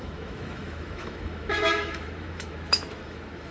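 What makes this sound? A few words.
vehicle horn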